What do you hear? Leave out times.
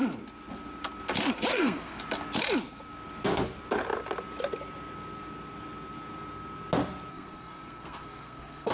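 Metal transmission parts and hand tools knocking and clattering on a workbench during a valve body teardown.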